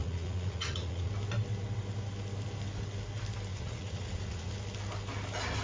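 A metal fork stirring fried instant noodles in a nonstick frying pan, clicking against the pan twice about half a second in, then a soft sizzle from the pan, with a short louder hiss about five seconds in. A steady low hum runs underneath.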